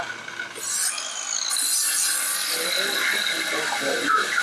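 Angle grinder with a cutoff disc cutting through a steel rail of miniature railway track: a brief burst about a second in, then a steady high-pitched grinding hiss with a whine over it.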